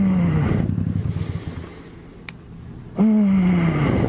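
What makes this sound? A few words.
voice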